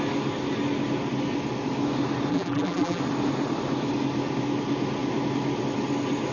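Excavator's diesel engine running steadily, heard from inside the cab: an even hum with a low held pitch, the machine holding a heavy boulder in its bucket.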